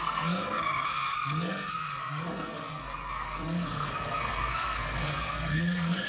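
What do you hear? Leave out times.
An '86 coupe spinning donuts: its engine revs in repeated rising surges while the tyres skid and screech on the pavement, the screech swelling and fading as the car circles.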